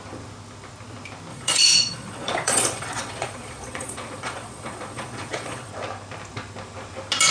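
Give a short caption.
Stainless steel tongs clinking against the rim of a steel pot as cockles that have opened in hot water are picked out one at a time, their shells clattering into a ceramic bowl.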